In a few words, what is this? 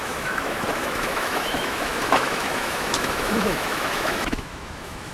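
stream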